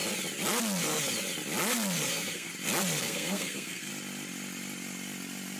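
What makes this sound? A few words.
motorcycle engine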